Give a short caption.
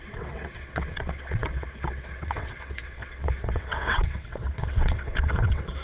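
Underwater sound picked up by a GoPro in its waterproof housing.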